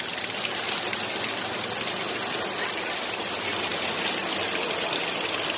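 Narrow waterfall: water falling and splashing steadily onto rocks, an even rushing noise.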